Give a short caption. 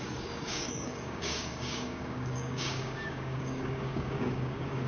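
Freightliner-chassis Labrie Expert Helping Hand automated side-loader garbage truck revving its engine as it pulls off.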